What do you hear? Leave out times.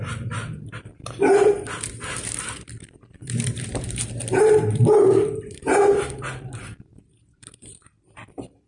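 A dog barking in separate short bursts.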